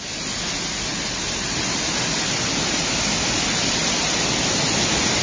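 Steady rush of a waterfall and fast-flowing stream, a constant hiss that grows slowly louder.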